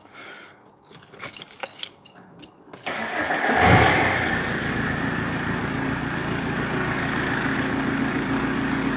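Keys jingling faintly in the ignition, then the Vauxhall Vectra 1.9 CDTi four-cylinder turbodiesel cranks and catches about two and a half seconds in, flares briefly and settles to a steady idle. It runs a bigger turbo and a straight-through exhaust with no cats or silencers, so the tickover is loud with a burble.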